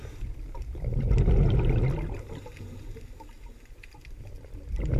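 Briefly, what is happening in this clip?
Scuba diver breathing through a regulator underwater.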